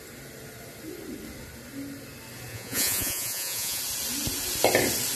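Shredded raw green tomatoes hitting hot oil in a frying pan. A sudden loud sizzling hiss starts about halfway through and keeps going, with a couple of knocks near the end.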